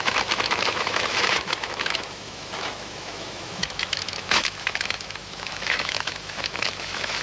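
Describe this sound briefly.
Dry fishing groundbait poured from plastic packets into a plastic bucket.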